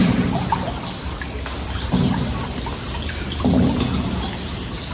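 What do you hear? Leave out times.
Paddle strokes in river water.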